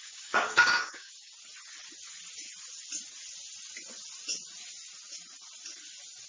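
Boiled green peas sizzling in hot oil in a steel kadai, a steady hiss, while a metal spatula scrapes and clanks against the pan as they are stirred; one loud clatter about half a second in.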